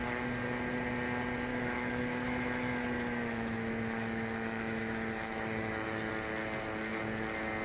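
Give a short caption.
Electric motor and propeller of a radio-controlled model airplane, heard close up from on board: a steady whine over a rush of air.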